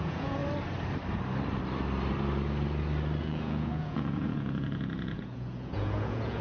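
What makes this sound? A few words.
truck engine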